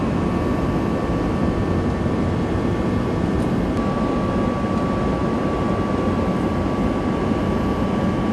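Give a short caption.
Steady cabin noise inside an E-3A AWACS jet: an even engine and airflow noise, strongest in the low end, with a thin steady whine running through it.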